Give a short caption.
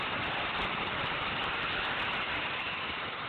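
Zip line trolley running fast along the steel cable, with loud rushing wind on the microphone. The noise is steady throughout, with a higher whine that comes and goes.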